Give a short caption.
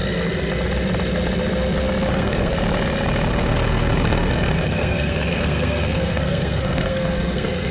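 Motorcycle engine running while riding in traffic, its pitch rising and falling gently as the bike speeds up and eases off, over a steady rushing noise.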